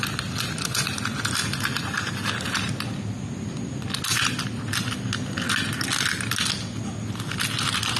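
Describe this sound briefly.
Small Thomas & Friends toy engines and plastic toy train track being handled: light, irregular clicks and taps as the engines are set on the rails, some in quick runs, over a faint low hum.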